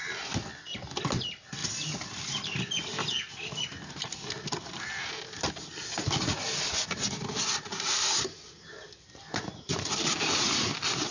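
Cardboard box being opened by hand: flaps scraping and rustling in several stretches, with a few sharp clicks and knocks of cardboard.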